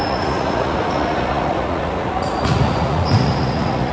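Basketball game in a large hall: a couple of ball bounces on the wooden court about two-thirds of the way in, over steady hall noise with thin, faint high squeaks coming and going.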